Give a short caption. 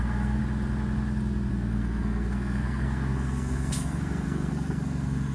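FAP 4x4 timber truck's diesel engine running as the log-laden truck drives off along the track.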